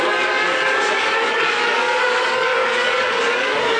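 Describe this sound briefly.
Several winged 600cc micro sprint cars running together on a dirt oval, their motorcycle engines at high revs, pitch wavering up and down as they lap.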